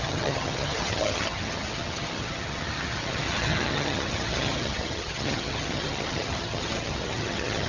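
Steady rain falling on garden trees and leaves, a constant hiss, with wind gusting against the microphone, one stronger gust about three and a half seconds in. The sound breaks off for an instant near the end.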